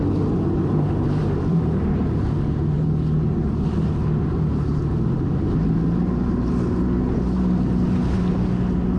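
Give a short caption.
Jet ski engine running under way.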